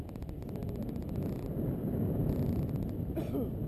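Wind buffeting the microphone of a selfie-stick camera in paragliding flight, a loud steady rumble. A faint rapid ticking runs through the first second and a half.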